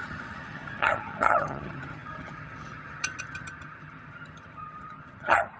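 A dog barking: two quick barks about half a second in, then two more near the end.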